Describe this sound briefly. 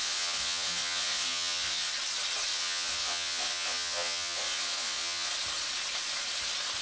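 Thin slices of marinated beef sizzling steadily in a frying pan, gradually easing a little. A few light clicks come from metal tongs against the pan as the slices are turned.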